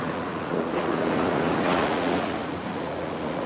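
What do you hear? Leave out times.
Small surf breaking and washing up a sand beach.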